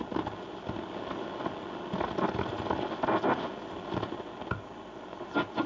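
Philips 461A valve radio on its shortwave band, tuned between stations: crackling static and irregular bursts of noise from its speaker as the dial is turned.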